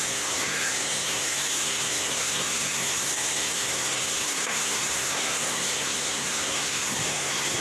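Steady, even hiss of foundry noise around a flaming ladle at an induction furnace, with a few faint clicks about a half and four and a half seconds in.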